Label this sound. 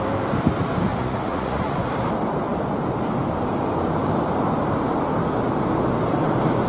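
siren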